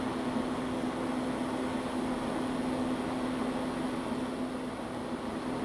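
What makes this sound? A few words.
TIG welder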